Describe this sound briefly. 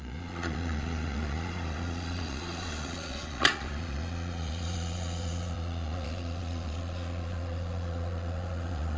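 Excavator's diesel engine running steadily at work.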